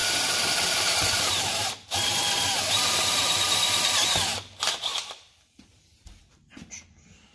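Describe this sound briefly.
Cordless drill boring a hole through a metal bracket clamped in a bench vise.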